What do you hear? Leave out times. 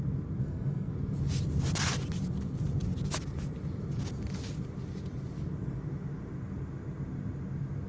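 Car driving along a road, heard from inside the cabin: a steady low rumble of engine and tyre noise.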